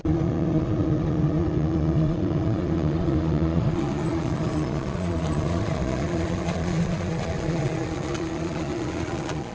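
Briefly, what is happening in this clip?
Claas Jaguar 970 self-propelled forage harvester running under load while chopping standing corn for silage, a heavy continuous machine noise.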